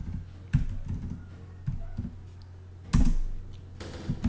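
Keystrokes on a computer keyboard: a few scattered taps, the loudest about three seconds in, entering a subnet mask.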